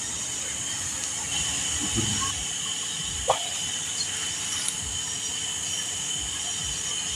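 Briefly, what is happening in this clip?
Steady high-pitched drone of insects.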